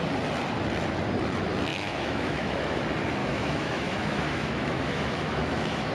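Engines of several mini dirt bikes running as they ride around the dirt track, a steady, dense engine noise without pauses.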